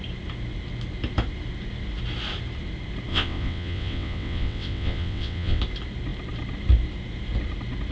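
Hand screwdriver driving small screws through a plastic bracket into a wooden block: scattered light ticks and clicks of the tool on the screws and plastic, with a few louder clicks and one dull knock. A faint steady high whine runs underneath.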